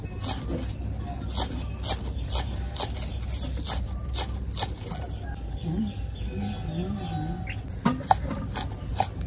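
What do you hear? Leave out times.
Large kitchen knife chopping herbs and chillies on a thick round wooden chopping board: a quick, uneven run of sharp knocks.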